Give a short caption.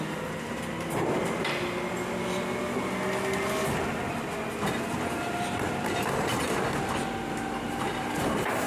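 Volvo FE 300 rear-loader recycling truck's hydraulic bin lifter and compactor running.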